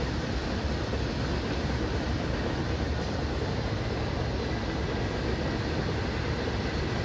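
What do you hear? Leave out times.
Freight train of open-top steel wagons rolling past close by: a loud, steady noise of steel wheels running on the rails.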